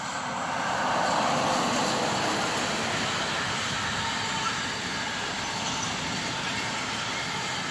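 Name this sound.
freight train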